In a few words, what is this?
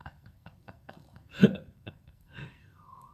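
human voice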